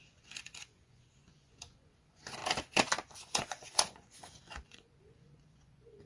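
Handling noise of a paper banknote being flipped over and held: crisp rustles and sharp crackles. There are a few faint ones about half a second in and a dense cluster from about two and a half to four and a half seconds in.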